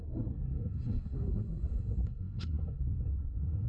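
Wind buffeting the microphone as a steady low rumble, with a rushing hiss from about one to two seconds in and a few light clicks, the clearest about two and a half seconds in.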